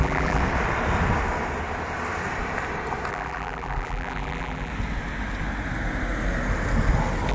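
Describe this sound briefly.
A car drives past on the road.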